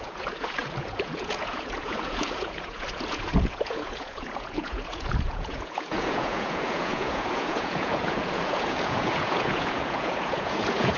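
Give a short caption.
River water rushing and splashing around a kayak running a shallow riffle. It eases to calmer, quieter water with a few short low bumps.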